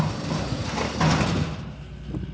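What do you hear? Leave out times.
Dense, irregular clanking and knocking of metal motorcycle parts being handled and pulled apart, over a steady low hum.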